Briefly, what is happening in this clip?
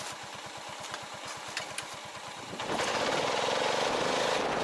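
Tractor diesel engine running at idle with uneven clatter and a few sharp knocks.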